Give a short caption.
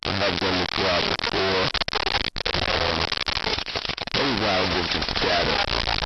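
An indistinct voice over a steady low hum.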